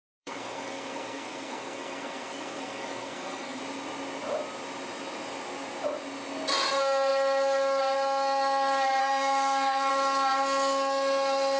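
Carbide 3D 2.2 kW spindle spinning a 1/2-inch two-flute upcut endmill at about 18,000 RPM with a steady whine; about halfway through the bit enters the wood and a louder, pitched cutting howl with many overtones takes over, a quarter-inch-deep pass at 200 inches per minute.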